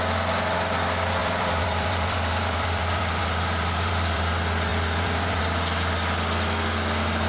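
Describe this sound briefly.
Bobcat S450 skid steer loader's diesel engine running steadily as the machine scoops soil and lifts its bucket to load a dump truck.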